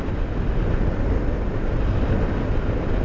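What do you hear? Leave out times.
Steady wind and road rumble of a Yamaha NMAX 155 scooter being ridden on the highway, its engine running underneath.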